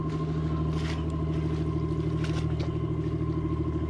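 Steady engine drone with a fast, even pulse running through it, and a few faint clicks over the top.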